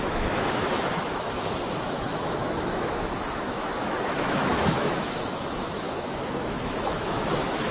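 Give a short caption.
Lake Superior waves breaking and washing up a beach in choppy, wind-driven surf.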